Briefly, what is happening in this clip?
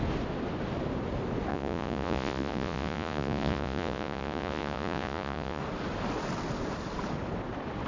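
Whitewater rushing around a kayak running a creek rapid, heard through a GoPro, with occasional splashes and knocks from paddle strokes.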